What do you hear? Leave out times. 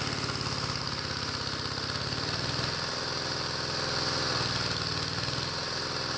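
Single-cylinder engine running steadily under load, belt-driving a motor used as a generator, its note dipping and recovering now and then. An arc-welding electrode fed from the generator crackles on a steel plate over the engine.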